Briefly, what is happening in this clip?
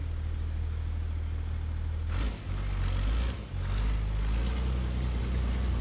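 Heavy diesel truck engine idling with a steady low rumble.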